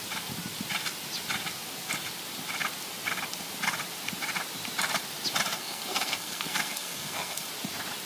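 German Riding Pony cantering on sand footing: faint, rhythmic hoofbeats at about two strides a second.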